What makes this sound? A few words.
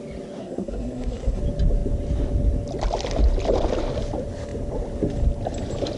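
electric motor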